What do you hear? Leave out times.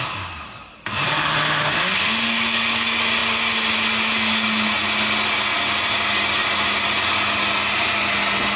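Countertop blender puréeing a thick batter of soaked black-eyed peas and peppers for moin moin. A few light handling clicks come first.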